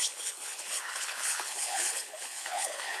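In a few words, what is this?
child voice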